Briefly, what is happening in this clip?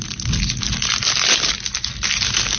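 Clear plastic shrink-wrap crackling and crinkling as it is torn off a sealed deck of cards and crumpled in the hand.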